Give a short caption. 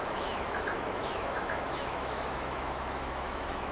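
Steady outdoor ambience: a constant high insect drone over a low rumble, with about a dozen short, falling chirps from birds scattered through it.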